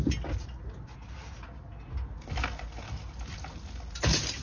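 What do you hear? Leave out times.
Hammer blows on the top course of an old brick wall, knocking bricks and mortar loose.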